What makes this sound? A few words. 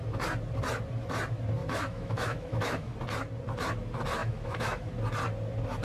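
knife peeling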